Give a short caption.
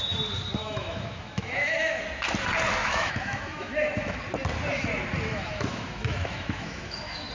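Basketball bouncing on a hardwood gym floor as players dribble during a game, with repeated thuds throughout. Indistinct calls from players and spectators ring out several times in the large hall.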